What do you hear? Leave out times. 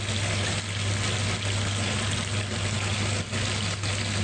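Marinated chicken pieces sizzling steadily as they fry in hot oil in a kadai over a high gas flame, being browned. A steady low hum runs underneath.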